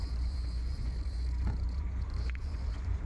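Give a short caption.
Steady low drone of a trolling fishing boat's engine running, with wind and water noise over it.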